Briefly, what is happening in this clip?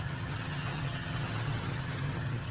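Toyota Tacoma pickup's engine running steadily at low revs as the truck crawls slowly over loose sand and rock.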